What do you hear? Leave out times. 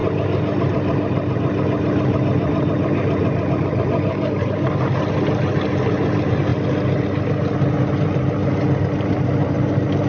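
Electric meat grinder's motor running steadily with a constant hum while it grinds oranges into pulp.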